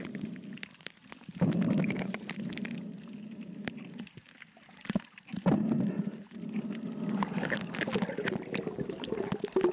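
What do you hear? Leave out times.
Muffled underwater rumbling and sloshing from water moving around a phone held below the surface while snorkelling, with irregular swells and scattered sharp clicks of handling.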